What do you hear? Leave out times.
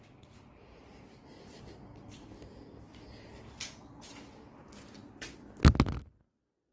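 Hard thuds.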